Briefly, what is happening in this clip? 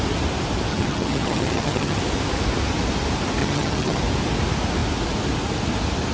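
Floodwater rushing out of a dam's open spillway gates at full flow: a loud, steady, unbroken rush.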